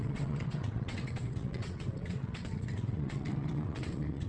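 Irregular sharp slaps, several a second, of penitents' whips striking their bare backs, over the steady drone of a small engine running.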